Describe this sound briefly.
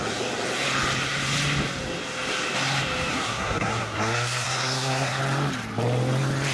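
Hino rally truck's diesel engine pulling hard through soft sand, its pitch stepping up and down with the throttle.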